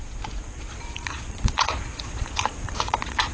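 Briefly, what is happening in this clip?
Purple foam slime studded with foam balls being squeezed and kneaded by hand in a bowl, giving scattered small clicks and crackles.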